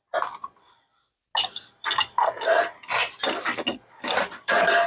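A dog barking: a rapid run of short barks, about two or three a second, starting about one and a half seconds in.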